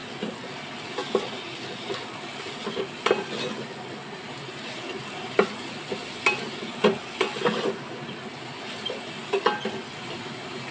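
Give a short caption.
Wooden spatula knocking and scraping in the metal pot of an electric rice cooker as sliced okra and onions are stirred in hot oil, over a steady sizzle.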